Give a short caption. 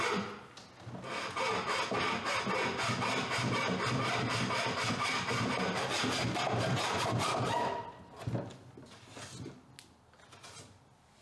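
Hand hacksaw cutting through a plywood panel in quick, even back-and-forth strokes, with a couple of short pauses.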